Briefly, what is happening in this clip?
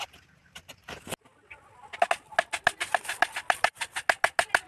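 A few rasping scrapes and clicks of a hand saw on green bamboo.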